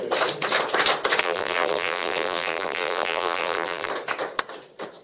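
A small crowd applauding: many hands clapping at once. The clapping thickens within the first second, holds steady, then thins out and stops about five seconds in.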